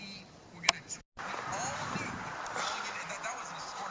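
Tivoli Audio Model One table radio playing a talk station, heard faintly from a distance across a yard. There is a sharp click just under a second in, then a brief dropout where the recording cuts, after which the talk is a little louder.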